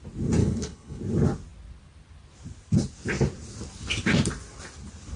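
Soft rustling and bumping of a bulky knitted bag being handled and turned close to the microphone, a few brief muffled knocks spread through, the strongest about four seconds in.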